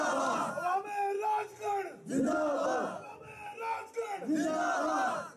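Rally crowd shouting slogans in unison, about five loud chants in quick succession.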